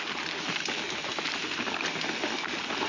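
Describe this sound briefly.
Fezzari La Sal Peak full-suspension mountain bike riding down a rocky dirt trail: tyres crunching over dirt, leaves and rock, with a dense patter of small knocks and rattles from the bike.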